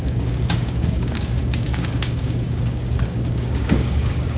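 Wood fire crackling and snapping in the open firebox of a maple syrup evaporator as split logs are loaded in, with scattered knocks from the wood, over a steady low hum.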